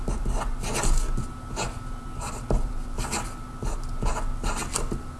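Pen scratching on paper in short, irregular strokes, writing letters and drawing small circles.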